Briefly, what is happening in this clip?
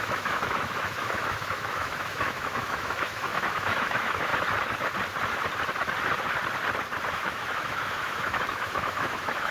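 Riding noise from a moving Honda motorcycle picked up by a camera mounted on the bike: a steady rush of wind over the microphone with the engine's low note underneath.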